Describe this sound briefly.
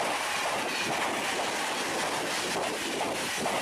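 Double-unit TGV Duplex and EuroDuplex high-speed train passing at speed close by, with a steady rush of wheels on rail and a rapid, regular clatter as the bogies go over the track.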